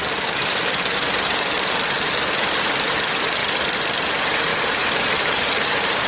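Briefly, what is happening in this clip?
Diesel engines of several wooden fishing boats running steadily as they motor through the estuary mouth, mixed with a steady rush of breaking surf.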